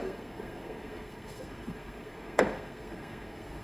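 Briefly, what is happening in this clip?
Stainless steel bowl and fittings of a bench planetary mixer knocking and clanking as the bowl is worked into place and the lift lever and guard are handled: four sharp metal knocks.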